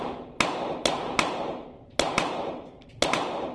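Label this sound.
pistol shots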